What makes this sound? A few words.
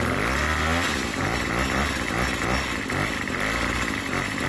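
string trimmer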